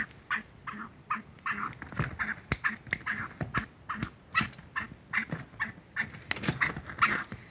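Black francolin giving short calls over and over, about three a second, with a few sharp clicks among them.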